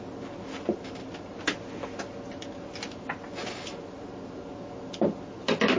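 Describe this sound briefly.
Handling noise of a cotton T-shirt being tied off with kite string: faint rustling and small clicks.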